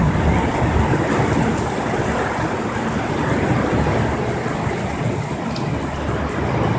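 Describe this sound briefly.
Heavy rain downpour falling on a paved road and a roof: a loud, steady hiss of rain.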